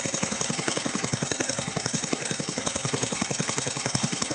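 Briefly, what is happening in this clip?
Cast-iron Briggs & Stratton single-cylinder four-stroke engine, fitted with a glass head and running on natural gas, running steadily with a rapid, even beat of firing pulses.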